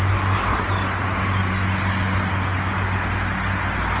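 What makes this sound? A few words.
car engine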